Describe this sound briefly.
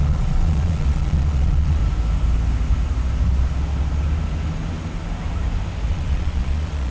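Siemens Desiro (class MQ) diesel multiple unit pulling away from the station: a steady low engine drone that slowly fades as the train draws off.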